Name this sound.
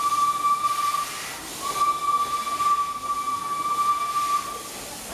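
steam whistle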